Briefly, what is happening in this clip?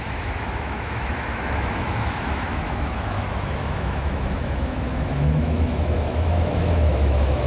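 Low rumble of a large passing vehicle.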